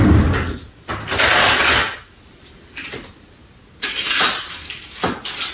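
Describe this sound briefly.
Kitchen handling noises.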